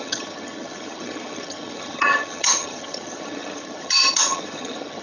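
Metal spoon clinking against a plate and a bowl while spreading a herb marinade on tomato slices. A few light taps, then two sharp clinks about two seconds in and a ringing double clink about four seconds in.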